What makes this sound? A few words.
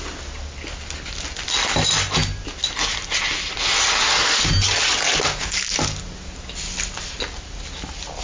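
plastic wrapper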